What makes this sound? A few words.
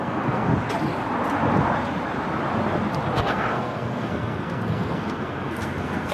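street noise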